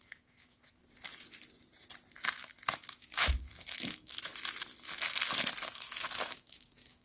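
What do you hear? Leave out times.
Plastic packaging being torn open and crinkled by hand, in rustling spells with short pauses between them, with a few dull knocks along the way.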